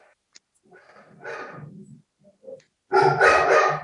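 A dog barking: faint sounds at first, then a loud short burst of barks near the end.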